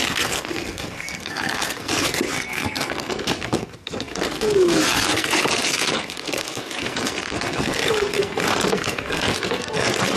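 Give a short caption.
Gift wrapping paper being torn and crumpled as a box is unwrapped, a dense run of irregular crackling and rustling.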